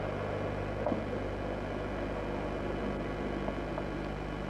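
Steady hum and hiss from an old camcorder's own mechanism, with a faint click about a second in.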